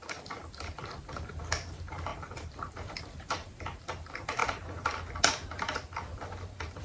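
Socket ratchet clicking faintly in quick, irregular runs as bolts on an outboard engine's powerhead are turned, with one sharper click about five seconds in.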